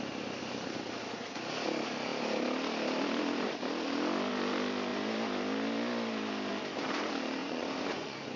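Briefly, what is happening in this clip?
Enduro dirt bike engine revving up and down as it is ridden over a rough trail.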